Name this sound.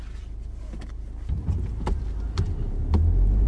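vehicle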